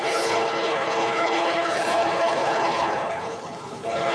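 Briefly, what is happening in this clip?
Air horn of an approaching CSX locomotive, sounding several notes at once.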